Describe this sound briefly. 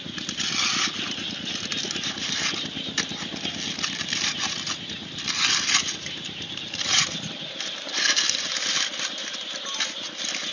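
Open wood fire crackling, with sharp pops scattered through.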